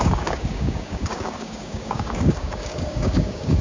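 Footsteps on loose gravel: a person walking with uneven steps.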